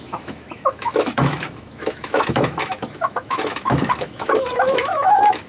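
Backyard laying hens clucking, short low clucks among a run of sharp taps from beaks pecking, with a longer wavering cluck near the end.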